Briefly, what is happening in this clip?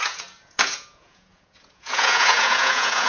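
Steel plastering blades scraping over wet gypsum plaster on a wall.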